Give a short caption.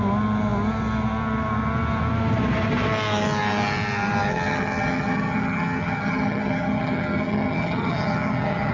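Racing outboard motor on a speeding race boat, running flat out with a steady engine note.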